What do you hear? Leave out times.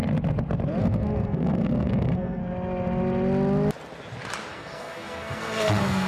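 McLaren 600LT's twin-turbo V8 running loud through a valvetronic catback exhaust, settling into a steady drone.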